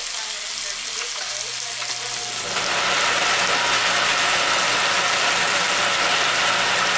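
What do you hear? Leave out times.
Chicken breasts, snap peas and lime halves sizzling in butter in a nonstick frying pan.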